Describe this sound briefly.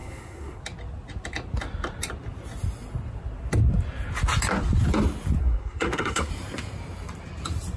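Scattered small clicks and knocks of hand work fitting a 1984 Corvette's fuel door and its hinge screws.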